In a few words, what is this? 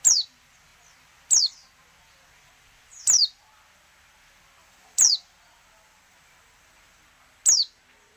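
white-eye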